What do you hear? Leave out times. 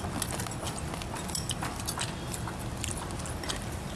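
Scattered crunches and sharp little clicks of someone eating a crunchy snack close to the microphone, over a steady low background hum.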